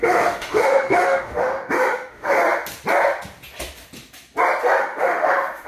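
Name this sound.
dog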